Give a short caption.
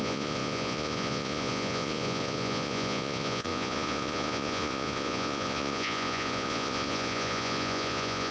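Steady roar of burner flames firing under a row of large aluminium cooking pots.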